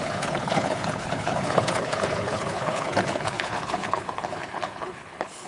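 Vehicle rolling along a dirt and gravel road, its tyres crunching and crackling, easing off and going quiet about five and a half seconds in as it slows to a stop.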